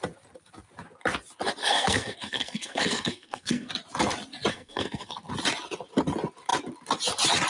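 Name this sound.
card box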